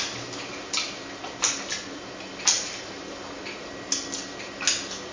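Mouth sounds of eating: several short wet smacks and clicks from chewing chocolate martabak and licking Nutella off the fingers, spaced irregularly.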